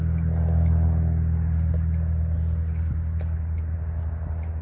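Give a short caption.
Steady low drone of an idling engine, with a few faint clicks over it.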